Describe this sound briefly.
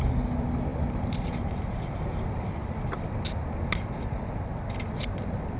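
Steady wind rumble on the microphone with water washing along the hull of a moving kayak.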